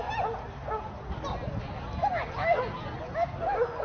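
A dog barking in quick runs of short, high barks, several a second, with brief pauses between the runs.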